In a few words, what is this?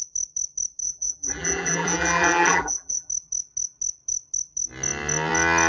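cow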